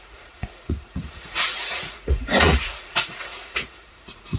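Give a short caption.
Handling noise: a few soft knocks and rustles as folding knives, among them a titanium-handled WESN Allman, are set down and shifted on a cloth mat.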